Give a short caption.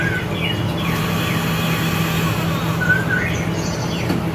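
Steady low hum of the pellet grill's combustion fan, running slowed by a fan rheostat.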